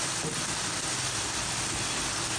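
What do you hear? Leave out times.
Chopped onions sizzling steadily in hot oil in a pan, frying toward light brown.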